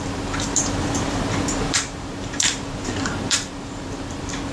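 Small screws and a small screwdriver clicking as the screws are taken out of a Kodak Retina IIIc focus mount: four sharp, light clicks roughly a second apart, with a few fainter ticks between.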